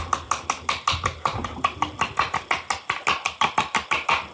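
Fingertips rapidly patting the face, a quick irregular run of light taps at several a second that stops shortly before the end.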